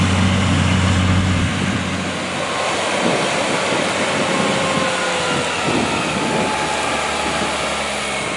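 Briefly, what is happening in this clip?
Fendt 936 Vario tractor's diesel engine working hard under load, pulling a six-furrow Lemken Juwel 8 reversible mounted plough through the soil.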